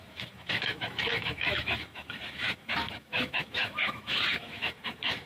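Small dog panting and snuffling close by, in short, faint, irregular puffs.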